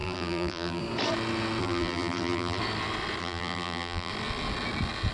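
Radio-control model airplane engine idling steadily, with two sharp clicks about half a second in.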